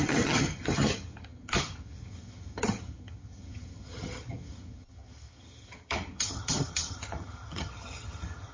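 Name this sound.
pressure cooker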